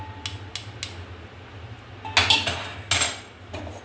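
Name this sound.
tea strainer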